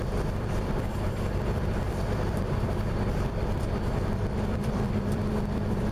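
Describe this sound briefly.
Scania OmniCity single-deck bus under way, heard from inside the passenger saloon: steady diesel engine and road noise.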